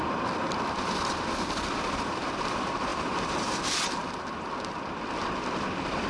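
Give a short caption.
Steady road and engine noise heard from inside a moving vehicle, with a faint steady hum.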